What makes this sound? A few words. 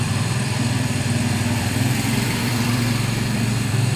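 motor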